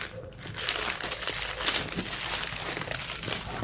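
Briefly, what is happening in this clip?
Plastic bubble-wrap packaging crinkling and crackling as hands handle it and pull it open around a camera lens.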